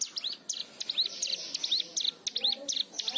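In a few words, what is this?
prinia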